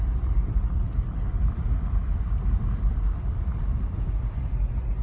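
Steady low rumble of a car running, heard from inside the cabin.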